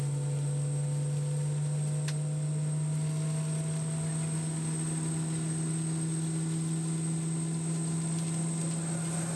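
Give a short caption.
Boeing 717-200's tail-mounted Rolls-Royce BR715 jet engine running at idle, heard inside the cabin from a seat right beside it. It gives a steady deep hum and a thin high whine.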